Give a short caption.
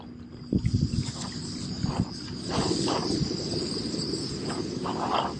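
Camping gas burner under a stovetop moka pot: a few sharp clicks as the burner is worked.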